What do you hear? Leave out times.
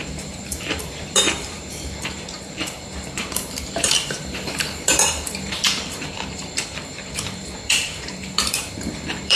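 Metal spoons clinking and scraping against ceramic plates and a small sauce bowl while people eat: irregular light clicks with a few louder knocks.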